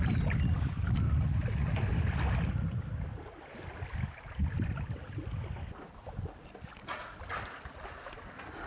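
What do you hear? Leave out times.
Sea water rushing and splashing along a moving sailboat's hull.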